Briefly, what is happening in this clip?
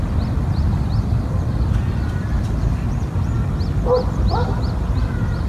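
A dog barking in scattered short bursts of a few yaps each, with small birds chirping faintly and high. A steady low background rumble runs underneath.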